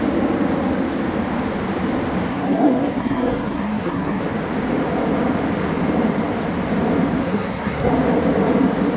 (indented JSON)
{
  "title": "前洲子, 淡水區, New Taipei City - At the beach",
  "date": "2016-04-15 09:42:00",
  "description": "At the beach, Aircraft flying through, Sound of the waves\nZoom H2n MS+XY + H6 XY",
  "latitude": "25.22",
  "longitude": "121.44",
  "altitude": "3",
  "timezone": "Asia/Taipei"
}